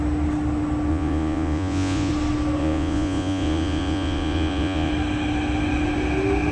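SMRT CT251 metro train's onboard equipment humming steadily while the train stands. Near the end the traction motors start a rising whine as the train begins to pull away.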